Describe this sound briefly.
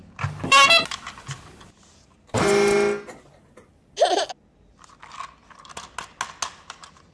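Several separate short honk-like tones.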